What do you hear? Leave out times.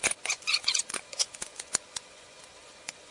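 Irregular metallic clicks and clinks as the steel chuck parts of a Skil 731 rotary hammer and a drill bit's shank are handled and fitted together by hand.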